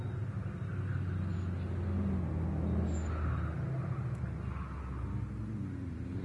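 Mitsubishi Lancer Evolution IX's turbocharged four-cylinder engine heard from trackside as the car is driven round the circuit, its pitch rising and falling with the revs, dipping about five seconds in and starting to climb again near the end.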